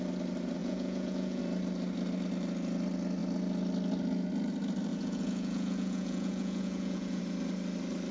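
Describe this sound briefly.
Ducati Panigale V4 R race superbike's V4 engine idling steadily, with no revving.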